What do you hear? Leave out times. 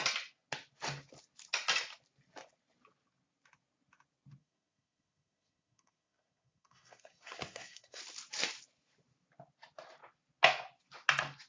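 Handling noises from opening a hard box of trading cards: the box sliding out of its sleeve, the lid lifting off and being set down on a glass counter, with irregular knocks, clicks and rustles.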